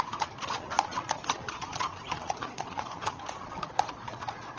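Hooves of several horses clip-clopping at a walk on a paved street, many hoofbeats overlapping in an irregular patter.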